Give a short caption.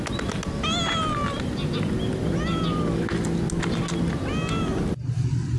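Tortie cat giving several short, rising-and-falling meows, begging for food. Sharp clicks come in between, some in a quick run and the loudest a few apart.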